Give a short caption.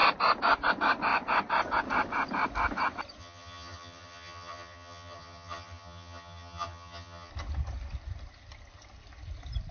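G scale model train running, heard from a camera riding on the train.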